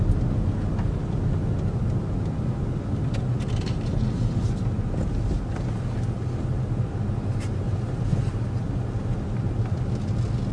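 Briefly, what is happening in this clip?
Steady low engine and road rumble of a car driving slowly, heard from inside the cabin, with a few faint ticks.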